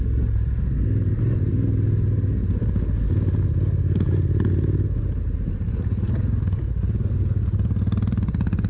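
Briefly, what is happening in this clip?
Yamaha Ténéré 700's 689 cc parallel-twin engine, fitted with a Yoshimura RS-12 slip-on exhaust, running under way as the bike is ridden over a loose rocky trail, its engine note rising and falling with the throttle.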